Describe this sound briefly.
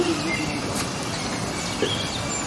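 Construction-site ambience.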